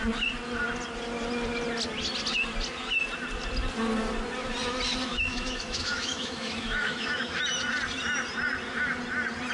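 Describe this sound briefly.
Honey bees buzzing around a hive's entrance, a steady hum, with birds calling repeatedly over it in quick runs of pulsed notes and short chirps.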